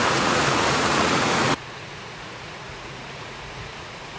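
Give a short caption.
Waterfall on a mountain stream: water pouring steadily, an even rushing noise.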